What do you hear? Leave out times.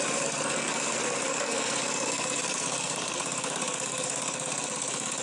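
Cummins 4384786 common rail diesel injector firing on an injector test bench.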